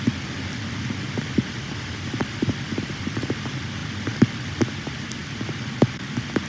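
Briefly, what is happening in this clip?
Steady rain, with sharp, irregular ticks of drops over an even low rumble.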